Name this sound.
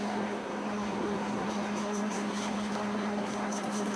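clock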